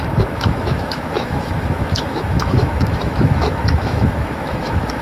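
Eating by hand: fingers squishing and kneading rice with fish curry on a steel plate, with wet mouth smacks and clicks from chewing. The clicks come irregularly, several a second.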